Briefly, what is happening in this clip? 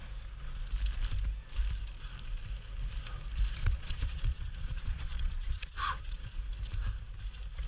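Enduro mountain bike descending a dirt and rocky downhill track at speed: tyres rolling and the bike rattling over bumps, with constant heavy wind rumble on the microphone.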